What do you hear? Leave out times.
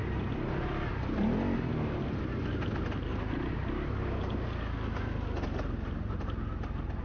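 Off-road vehicle engine under way on a dirt trail, revving up and falling back again and again as the throttle is worked.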